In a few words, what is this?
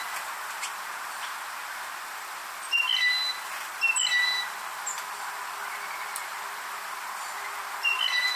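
blue jay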